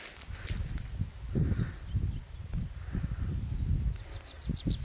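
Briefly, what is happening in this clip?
Wind rumbling on a phone microphone, with a few handling knocks.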